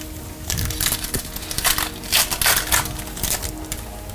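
Foil trading-card pack wrapper crinkling and tearing as it is opened by hand: a run of quiet crackles lasting about three seconds.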